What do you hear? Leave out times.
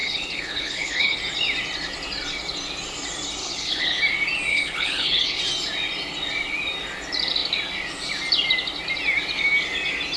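Several songbirds singing at once, a dense run of overlapping chirps and short whistled phrases over a faint steady background hiss.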